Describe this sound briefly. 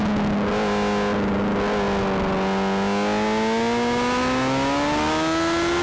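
Honda CBR Fireblade's inline-four engine on track at high revs, held fairly steady through a long corner.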